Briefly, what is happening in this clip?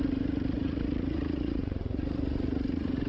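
Yamaha Raptor 700R ATV's single-cylinder engine running hard under throttle.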